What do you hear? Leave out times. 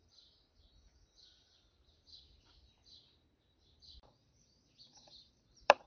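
Kitchen knife chopping carrots on a wooden cutting board.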